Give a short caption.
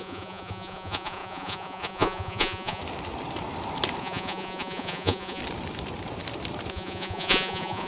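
Wood fire crackling: irregular sharp pops and snaps over a steady hiss.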